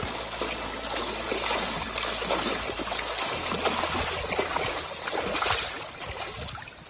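Trout splashing and thrashing in a crowd at the surface of a hatchery pond, many quick irregular splashes, dying away near the end.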